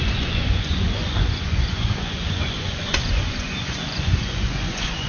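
A single short bird call rising in pitch at the very start, over a steady low outdoor rumble and a faint high hiss; two faint sharp clicks come later.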